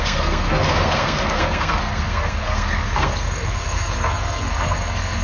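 Road noise of a vehicle on the move: a steady engine and wind rumble with a few sharp knocks, and a thin, high, steady whine over it.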